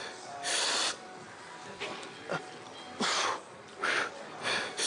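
A man breathing hard with four or five sharp, forceful exhales, the loudest about two and a half seconds in: the hard breathing of effort during or between heavy sets.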